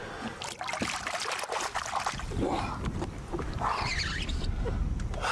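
Lake water splashing and trickling against the boat's side as a musky is held in the water by hand and let go, with a low rumble building from about halfway through.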